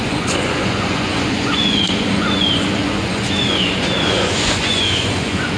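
A bird calling: about half a dozen short, high notes, each falling in pitch, spaced roughly a second apart over quiet outdoor background with a faint steady low hum.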